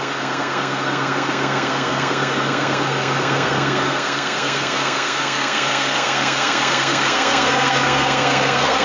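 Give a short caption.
Procession of tow trucks and pickups driving slowly past: engines running and tyre noise.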